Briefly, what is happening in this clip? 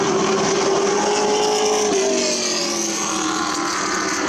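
Several late model stock car engines running hard as the cars race around a short oval, their pitch rising and falling as they pass and go through the turns.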